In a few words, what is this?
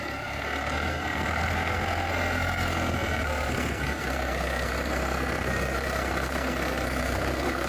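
tractor engine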